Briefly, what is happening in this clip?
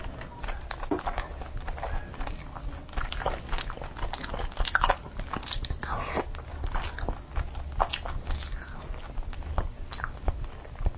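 Close-miked ASMR eating sounds of mutton curry and biryani eaten by hand: chewing, biting and wet mouth clicks, many small irregular ones, over a low steady hum.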